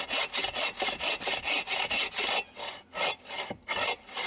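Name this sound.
hand saw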